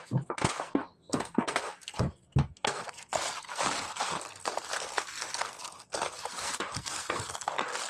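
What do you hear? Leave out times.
Dense crinkling and crunching with many small sharp clicks, irregular throughout: a plastic sack being handled and dry leaves being crushed on a corrugated metal roof.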